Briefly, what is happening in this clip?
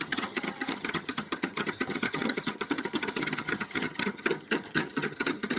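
Several lambs sucking milk from the rubber teats of a plastic bucket feeder: a fast, dense, continuous run of wet sucking clicks.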